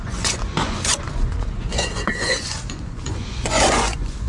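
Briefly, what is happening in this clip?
Steel brick trowel scraping along bricks and wet mortar as squeezed-out mortar is cut away from the joint, in a run of short scrapes.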